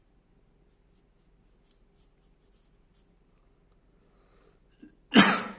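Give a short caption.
Pencil drawing lightly on paper in faint short scratchy strokes.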